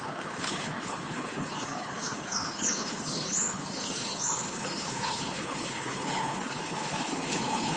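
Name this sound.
outdoor ambience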